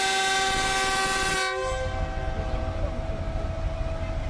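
Multi-tone air horn of a Pakistan Railways GEU40 diesel-electric locomotive sounding a loud, steady departure chord, which cuts off about one and a half seconds in. After it, a low rumble from the locomotive as it pulls close.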